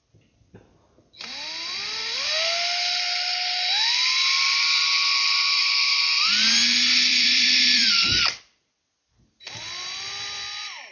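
DeWalt cordless drill running with a heated bit, drilling a small screw hole through a fabric-faced beltline weatherstrip. Its motor whine steps up in pitch as the trigger is squeezed harder, runs for about seven seconds and stops sharply. It is followed by a second, shorter run whose pitch falls away before it stops near the end.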